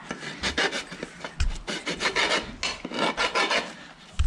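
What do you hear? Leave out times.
Farrier's hoof rasp scraping across a horse's hoof in bursts of short strokes, mixed with clicks and scrapes of metal hand tools against the hoof and horseshoe.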